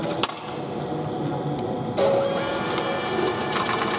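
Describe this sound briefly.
JR ticket vending machine in use: coins dropped one by one into the coin slot with separate clicks.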